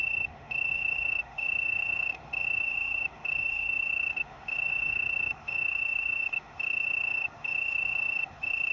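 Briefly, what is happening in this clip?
Male Italian tree cricket (Oecanthus pellucens) singing.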